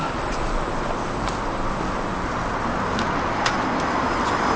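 Street ambience with road traffic: a steady wash of passing car noise, with a few faint sharp clicks.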